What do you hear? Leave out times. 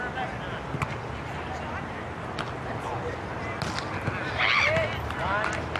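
Voices of people talking and calling out across an open park lawn.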